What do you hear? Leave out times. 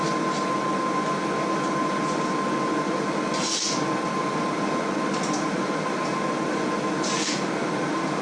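Potatoes being peeled and handled by hand: a few short, sharp knocks and scrapes of a utensil against a bowl and a wooden chopping board.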